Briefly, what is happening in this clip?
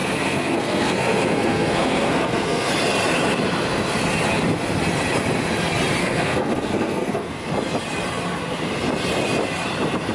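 Double-stack intermodal container well cars rolling past at close range: a steady loud rumble of steel wheels running on the rails, with a high wheel squeal coming and going.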